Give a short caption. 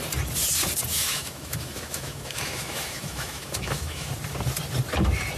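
Soft rustling of a cotton T-shirt as it is handled and folded on a fur rug.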